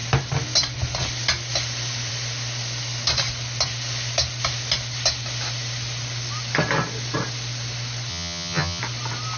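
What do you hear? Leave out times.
Diced chicken sizzling in a wok just after soy sauce and oyster sauce go in.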